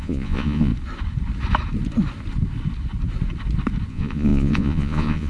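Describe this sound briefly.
Mountain bike riding over a rocky, stony trail: tyres knocking and crunching over loose stones and the bike rattling with each impact, over a steady low rumble.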